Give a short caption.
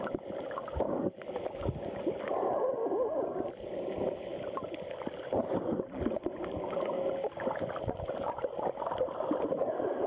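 Water heard underwater through the sealed body of a waterproof camera: a continuous muffled gurgling and sloshing, dotted with many small crackles and clicks.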